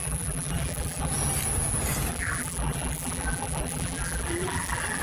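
A fish being scaled against a curved boti blade, the scraping giving a few sharp clicks. Birds chirp now and then over a steady high-pitched whine.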